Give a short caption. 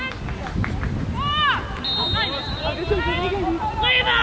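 Voices shouting short calls across an open rugby pitch during play.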